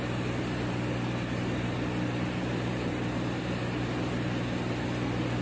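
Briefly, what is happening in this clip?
Compact combined rice milling machine running steadily, its electric motors and fans giving an even mechanical hum with a steady low drone.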